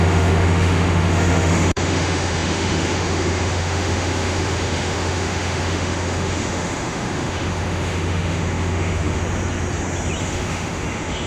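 Outdoor city park ambience: a steady low hum, with faint high chirps toward the end. The sound drops out for an instant about one and a half seconds in, and the hum is softer afterwards.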